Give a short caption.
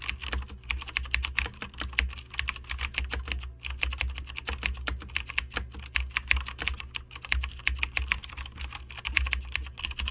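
Computer keyboard typing.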